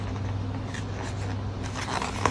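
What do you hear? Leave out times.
Glossy magazine pages being handled and turned.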